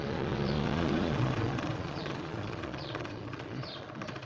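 A motor vehicle going past, its engine hum swelling and then fading, the note dropping in pitch about one and a half seconds in. A small bird chirps repeatedly over it with short falling chirps.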